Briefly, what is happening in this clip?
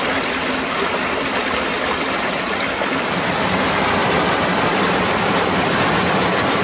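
Shallow creek water rippling over flat rock ledges.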